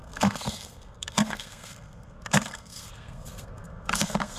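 Footsteps walking over grass and gravel, a dull thud about once a second.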